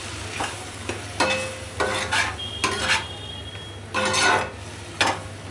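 Steel spatula stirring and scraping a mixture of fenugreek leaves, peas and fresh cream around a kadhai in a series of irregular strokes, with the food frying over the gas flame.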